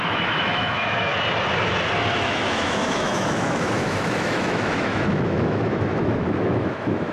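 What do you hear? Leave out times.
Airbus A380's four jet engines: a high whine over a roar as the jet comes in on approach.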